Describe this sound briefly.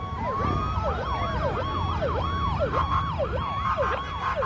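Several emergency-vehicle sirens sounding at once as the parade's police and fire vehicles pass: fast overlapping up-and-down wails mixed with a steady repeating tone, over the low rumble of engines.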